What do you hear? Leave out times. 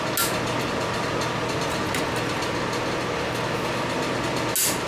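Small metal hand tools clicking and clinking against the wiring and chassis of a tube radio.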